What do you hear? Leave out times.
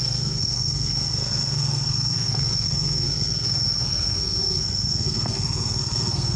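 Insect buzz.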